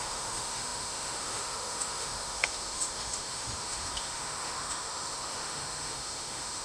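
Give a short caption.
A steady high-pitched drone of summer insects.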